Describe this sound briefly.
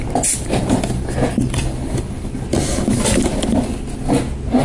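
Irregular short, scratchy rustles of damp hair being combed and worked through close to the microphone.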